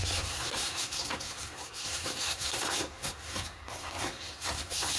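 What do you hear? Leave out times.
Paper banknotes rustling and flicking as bills are handled, pulled from a cash envelope and counted, in many short, soft bursts.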